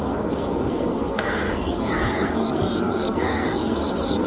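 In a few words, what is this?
chirping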